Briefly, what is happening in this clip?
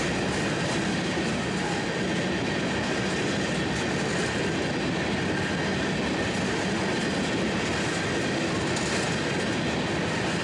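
Freight train of covered hopper cars rolling past close by: a loud, steady rumble and clatter of steel wheels on the rails.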